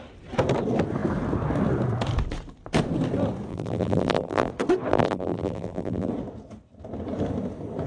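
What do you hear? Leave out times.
Skateboard wheels rolling on wooden backyard ramps, broken by sharp knocks and bangs as the board hits the plywood and coping on tricks and landings, over a run of several quick clips.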